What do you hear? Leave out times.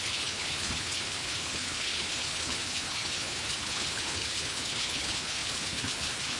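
Steady rain falling: an even hiss of many drops that neither builds nor eases, with faint individual drop ticks.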